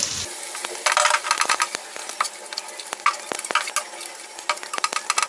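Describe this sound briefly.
Spatula scraping and stirring thick mustard-and-spice paste around a non-stick frying pan, in several short bursts of quick strokes over a faint sizzle, as the masala is fried down with a little water.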